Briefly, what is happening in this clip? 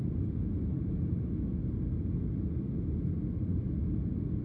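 Steady low roar of jet airliner cabin noise in flight, the engines and rushing air heard from a window seat.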